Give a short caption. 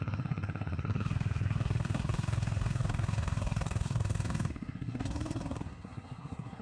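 Coleman CC100X mini bike's 99cc single-cylinder engine running close by with a steady, rapid firing beat.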